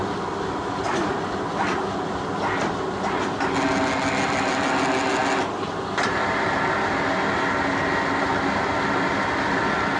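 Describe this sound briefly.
1986 Poreba heavy engine lathe running, its gearing giving a steady whine with several held tones, while the power feeds are run.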